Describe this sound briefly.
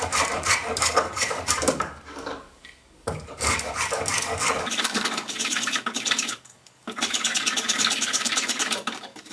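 Spoke shave cutting along an oak handle: a quick run of short scraping strokes in several bursts, with brief pauses between them.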